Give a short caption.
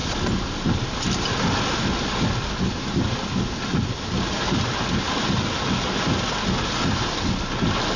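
Heavy rain beating on a car's roof and windshield during a severe thunderstorm, a dense steady hiss heard from inside the vehicle.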